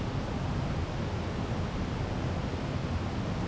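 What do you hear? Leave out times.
Suzuki GSX-R150's single-cylinder engine easing off.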